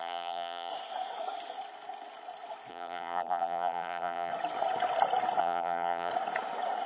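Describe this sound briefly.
Underwater scuba breathing through a regulator.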